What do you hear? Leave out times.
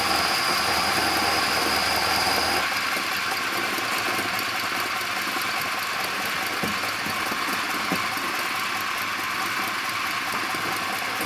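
Steam hissing steadily from an Aster BR 52 live-steam model locomotive.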